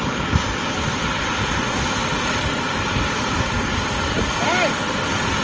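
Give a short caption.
K-102G4 model jet turbine in a Top RC Cougar RC jet whining steadily.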